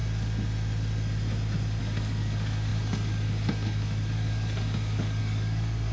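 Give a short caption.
New Holland Workmaster 25S compact tractor's three-cylinder diesel engine running at a steady speed as it works its front loader, with a few faint knocks.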